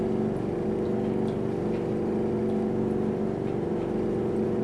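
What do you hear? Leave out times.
Homemade tornado vortex machine running: a steady electric-motor hum, with several droning tones, from its fans. The hum holds unchanged throughout.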